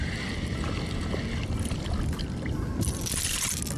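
A hooked largemouth bass splashing as it is hauled from the water to the kayak: a short burst of splashing about three seconds in, over a low rumble of wind on the microphone.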